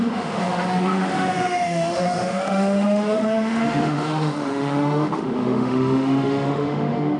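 Rally car engines revving up and down through gear changes as the cars drift round a tight corner, with tyres squealing; one pitched engine note rises and falls several times.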